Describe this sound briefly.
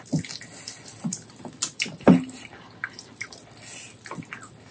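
Close-miked eating sounds: chewing and wet lip smacking on spicy braised pork leg curry and rice, heard as irregular clusters of smacks and clicks.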